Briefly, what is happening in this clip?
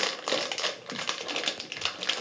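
Foil blind-bag packets crinkling and rustling as hands move them on a table, a dense run of small irregular crackles.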